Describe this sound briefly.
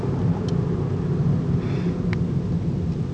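Car engine and road noise heard from inside the cabin while driving through a rock tunnel: a steady low drone with a few faint, brief sounds over it.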